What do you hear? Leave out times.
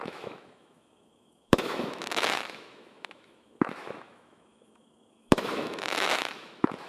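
A 30-shot 500 g consumer fireworks cake (Brothers 'Boom') firing a string of aerial shells: sharp bangs, each trailing off.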